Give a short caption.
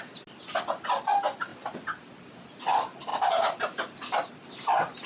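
Chickens clucking and squawking in several short bursts of calls.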